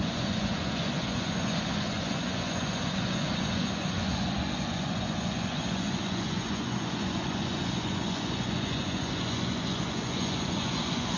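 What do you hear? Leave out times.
Eurocopter EC130 helicopter's turbine engine running on the ground with its rotors turning.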